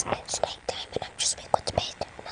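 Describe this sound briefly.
A woman whispering close to the microphone in short, breathy phrases.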